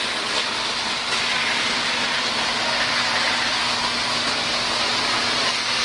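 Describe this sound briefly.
Tinplate toy trains running on the layout's track: a steady, even rushing whir with no breaks.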